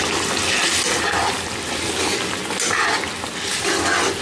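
A ladle stirring a bubbling tamarind-tomato egg curry in a kadai, scraping the pan in a few strokes, the strongest about three seconds in, over the steady bubbling of the gravy.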